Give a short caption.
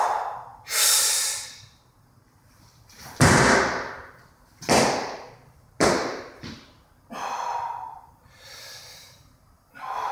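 A weightlifter's heavy, forceful breathing during a jerk: about ten separate sharp breaths and exhales.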